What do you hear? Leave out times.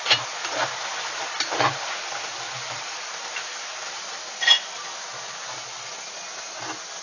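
Battered potato fries deep-frying in hot oil, a steady sizzle.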